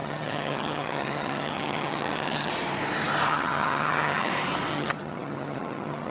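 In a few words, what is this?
vinyl cutter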